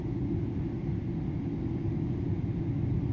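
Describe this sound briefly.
Inside the cabin of a Boeing 777-300ER, its GE90-115B engines running at idle while the plane taxis: a steady low hum with a droning tone.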